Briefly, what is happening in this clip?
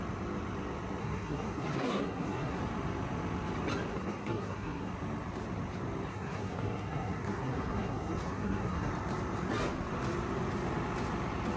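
Heavy truck running steadily, with about five short, sharp hisses of air spread through.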